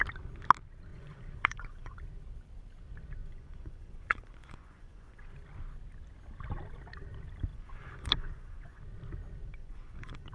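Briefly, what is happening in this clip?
Water sloshing and gurgling around a camera held underwater while snorkeling.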